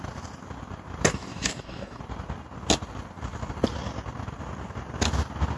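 Low, uneven outdoor rumble that grows louder near the end, with a few sharp clicks and knocks scattered through it.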